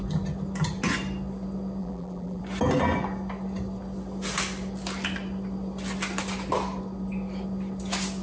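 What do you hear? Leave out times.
Scattered clatter and knocks of kitchen containers and utensils being handled and set down on a countertop.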